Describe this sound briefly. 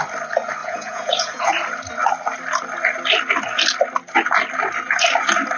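Water running steadily into a toilet bowl from under the rim, with plastic ball-pit balls knocking against each other and the ceramic bowl in many sharp clicks as they are handled.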